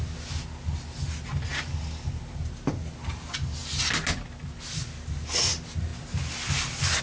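Quilting fabric handled on a cutting mat: folded cloth slid and smoothed, a plastic ruler set down with light knocks, and a few short swishes as a rotary cutter slices strips. A low uneven pulsing runs underneath.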